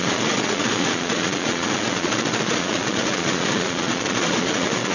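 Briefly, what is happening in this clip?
Steady rushing of a whitewater river.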